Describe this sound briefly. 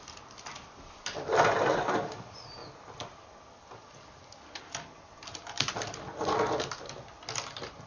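Plastic K'nex rods and connectors being handled and snapped together: irregular sharp clicks throughout.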